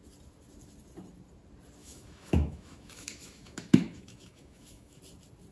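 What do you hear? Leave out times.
Salt and pepper shakers handled and shaken, a faint sprinkling hiss broken by four light knocks.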